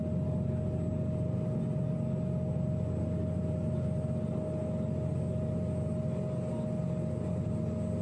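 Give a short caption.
Steady low rumble of a ship under way, with a constant hum above it.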